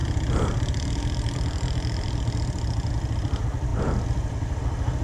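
Motorcycle engine running under way as the bike rides over a rough, rocky track: a steady low rumble with brief swells about half a second in and again near four seconds.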